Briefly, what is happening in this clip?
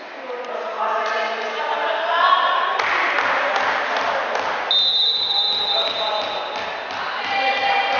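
Indoor volleyball play in a sports hall: women players and spectators shouting and cheering, with thuds of the ball being served, hit and bouncing on the court.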